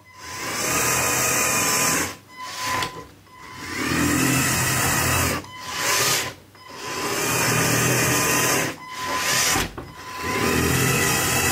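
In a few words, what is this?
toy robot motor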